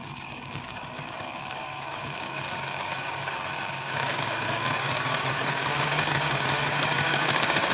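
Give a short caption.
A Hornby Railroad Midland Compound model locomotive's electric motor and gears whine while its driving wheels spin in place on the rails, slipping without moving the engine.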